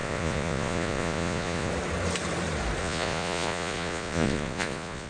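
Boat motor running with a steady low hum that dies away about two and a half seconds in, over a constant hiss of wind and water. A few light knocks come in the second half.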